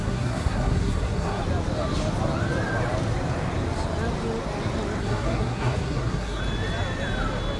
Ibagué, Ibagué, Tolima, Colombia - Ibagué deriva sonora01
Ejercicio de deriva sonora por el centro de Ibagué.
Punto de partida: Hotel Ambalá
Soundwalk excercise throughout Ibagué's dowtown.
Equipment:
Zoom h2n stereo mics Primo 172.
Technique: XY